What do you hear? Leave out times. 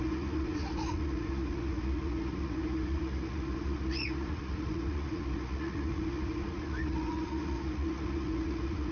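Cabin noise inside an Airbus A220-100 airliner: a steady low rumble under one constant hum.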